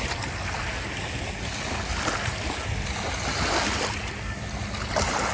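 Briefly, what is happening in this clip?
Wind buffeting the microphone in an uneven rumble, with small waves lapping on the water.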